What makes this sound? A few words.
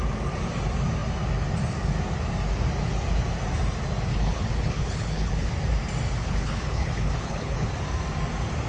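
ambient noise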